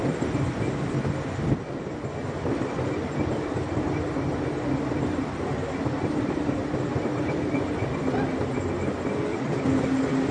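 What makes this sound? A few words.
heavy machinery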